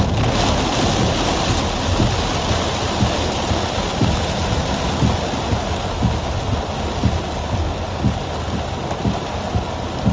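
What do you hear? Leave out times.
Heavy rain falling on a car's roof and windshield, heard from inside the cabin as a steady, loud hiss.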